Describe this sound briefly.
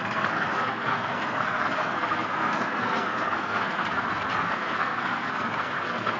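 Log debarking machine running: its toothed rollers tumble a trough full of thin wooden poles, stripping off the bark.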